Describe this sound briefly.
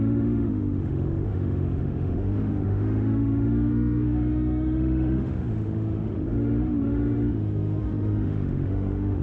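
Honda TRX450R quad's single-cylinder four-stroke engine under way, revving up and down as the throttle is opened and backed off, its pitch rising and falling again and again.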